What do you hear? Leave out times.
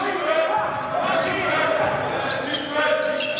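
Basketball being dribbled and bounced on a hardwood gym floor, with players' and spectators' voices echoing in a large hall.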